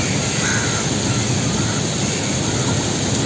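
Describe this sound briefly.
Birds calling over and over, with short harsh calls, against a steady outdoor hiss.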